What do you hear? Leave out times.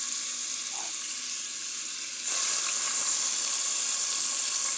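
Seasoned chicken breasts frying in hot oil and butter in a pot.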